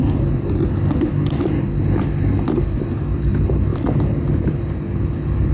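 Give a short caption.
Light metal clicks and taps of gold swivel clasps being hooked onto a leather handbag's metal D-rings, with soft handling of the leather, scattered irregularly over a steady low hum. A short hummed voice sound opens it.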